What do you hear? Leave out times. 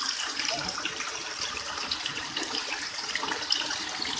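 Water pouring steadily from a row of cow-head spouts and splashing into the drain channel below.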